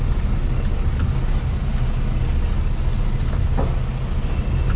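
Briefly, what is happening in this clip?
Heavy truck's diesel engine running steadily at low speed, with scattered short knocks and rattles.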